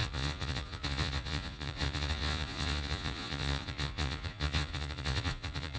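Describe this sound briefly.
Aerial fireworks display in a dense barrage: rapid, overlapping bangs and crackling bursts with no pause between them.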